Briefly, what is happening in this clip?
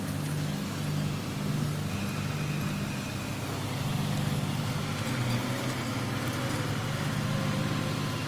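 Heavy diesel engine of earth-moving machinery running steadily under load.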